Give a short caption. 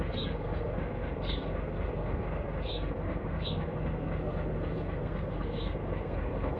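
Fadroma Ł-200 wheel loader's diesel engine idling steadily.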